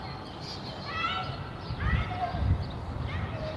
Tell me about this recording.
Recorded from the rooftop corner on a (finally) sunny hot day in Berlin. Sony PCM-100, wide angle